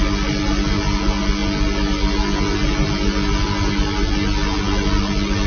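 Steady electrical hum, several low tones held without change over a faint hiss.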